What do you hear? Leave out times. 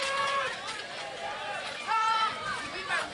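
People shouting and cheering, with several long drawn-out yells.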